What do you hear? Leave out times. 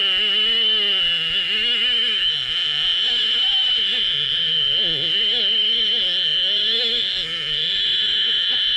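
A voice singing underwater in a slow, wavering line, its pitch sliding up and down, over a steady high tone.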